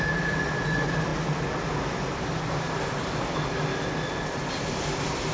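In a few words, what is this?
passenger train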